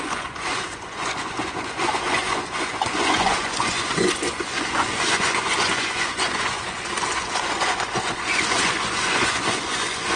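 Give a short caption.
Hands rummaging through small items inside a car while searching for a memory card: continuous rustling and crinkling with scattered small clicks and knocks.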